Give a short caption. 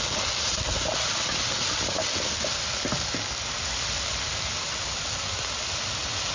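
Cut opo squash sizzling steadily in hot oil in a wok over high heat.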